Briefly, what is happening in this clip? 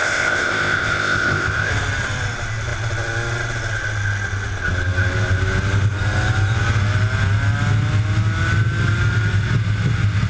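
Rotax two-stroke kart engine heard onboard at racing speed, its revs climbing along the straights and dropping back for each corner, several times over. A low steady rumble runs underneath.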